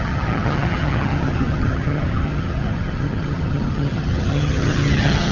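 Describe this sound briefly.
Road traffic on a city street.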